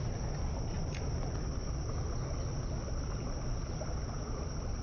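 Steady high insect drone over a low rumble of flowing creek water, with one sharp click about a second in as the spinning reel's bail is closed after a cast.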